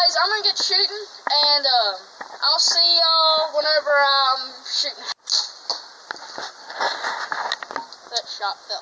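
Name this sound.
compound bow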